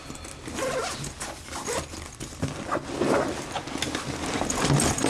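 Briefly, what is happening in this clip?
Handling sounds over a low room hum: rustling and light knocks that grow busier.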